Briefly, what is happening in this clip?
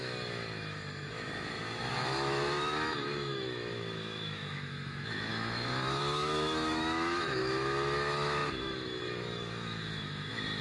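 A 160cc single-cylinder pit bike engine heard on board at racing pace, revving up hard and falling away over and over, with sharp pitch drops at each gear change and long falling sweeps when braking into corners.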